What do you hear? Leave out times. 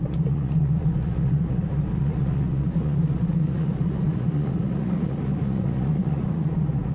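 Delivery truck's engine and road noise heard from inside the cab while driving in town traffic.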